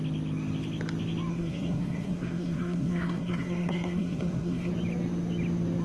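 Cessna 206's six-cylinder piston engine and propeller droning steadily on the landing approach, growing slightly louder, with birds chirping and trilling throughout and two sharp clicks, about half a second in and about three and a half seconds in.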